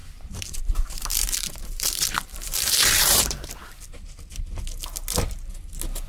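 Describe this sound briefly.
Small Velcro hook-and-loop strips being ripped off one after another.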